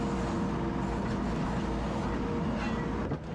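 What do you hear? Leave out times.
ASV RT-40 compact track loader's diesel engine and hydraulics running steadily under load, heard from inside the cab, with a steady hum and a few knocks and scrapes from broken concrete slabs being worked with the bucket.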